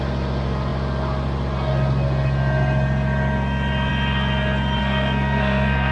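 Kubota BX23S compact tractor's three-cylinder diesel running steadily at low speed while the tractor creeps forward with the boom sprayer on; the engine note gets a little louder about two seconds in.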